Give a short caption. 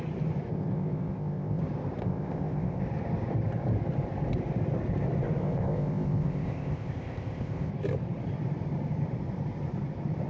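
Car driving on a city street, heard from inside the cabin: a steady low rumble of engine and tyre noise.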